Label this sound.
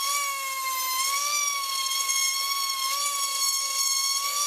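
power tool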